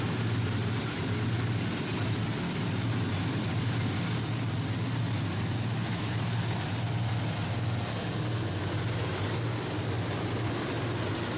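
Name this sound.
freight train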